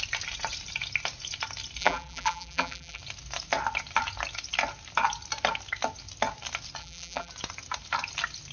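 Finely chopped garlic sizzling in hot oil in a kadhai, stirred with a spatula that scrapes the pan in quick, irregular strokes.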